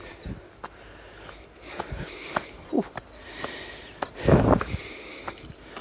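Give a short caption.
A man breathing hard while climbing steep stone steps, with irregular footsteps scuffing and tapping on the stone.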